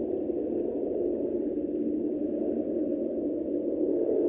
metal wire fence in Nida Lithuania